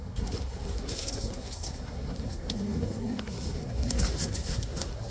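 Wind buffeting the microphone as an irregular low rumble, with scattered light ticks and taps over it and a faint steady hum around the middle.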